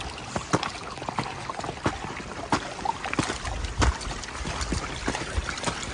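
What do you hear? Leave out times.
A small flow of water trickling along a roadside ditch, a steady hiss, with scattered clicks and crunches over it.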